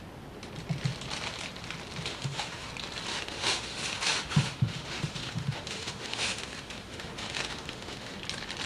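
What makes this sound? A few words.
wrapping paper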